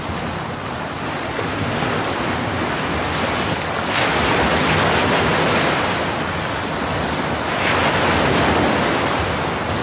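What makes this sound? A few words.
ocean waves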